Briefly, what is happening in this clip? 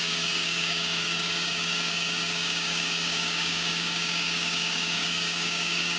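Ultralight trike's engine and pusher propeller running steadily in flight: a constant drone under a loud, even rushing hiss.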